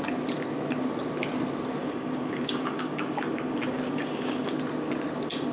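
People chewing food, with many small irregular wet mouth clicks and smacks and one sharper click about five seconds in, over a faint steady hum.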